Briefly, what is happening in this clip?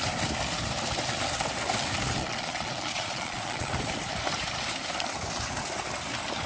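A thick stream of water pouring and splashing onto waterlogged ground in a steady rush.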